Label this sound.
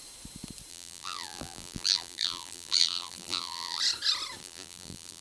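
animal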